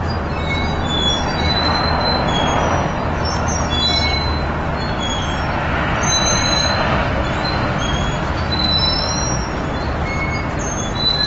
Rijeka, Croatia, Morning Swing - Morning Swing
1 August 2012